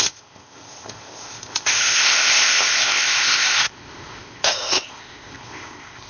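Dry couscous poured from its bag into a pot of water, a steady hiss lasting about two seconds that stops abruptly. About a second later the stainless steel lid of the Primus pot clatters onto it with a short metallic ring.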